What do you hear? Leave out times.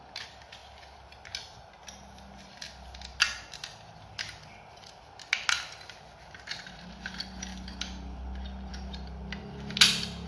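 Plastic transforming helicopter robot toy being handled, its parts clicking and snapping as they are folded and locked into place. The clicks come at irregular intervals.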